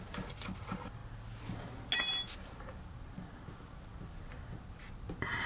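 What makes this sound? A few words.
metal parts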